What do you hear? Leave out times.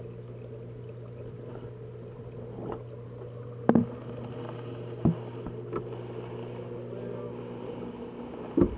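Steady low mechanical hum of aquarium equipment, with a few sharp knocks.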